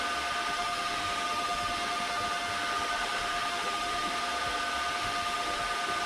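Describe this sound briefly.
IBM System x3650 M2 rack server's cooling fans running while the server boots: a steady loud rushing with a few constant whining tones.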